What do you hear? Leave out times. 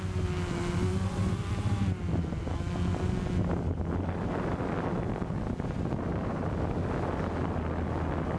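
RC EYE One Xtreme quadcopter's motors and propellers buzzing, heard from a camera on the drone itself. The pitch wavers up and down as the throttle changes, with wind rushing over the microphone.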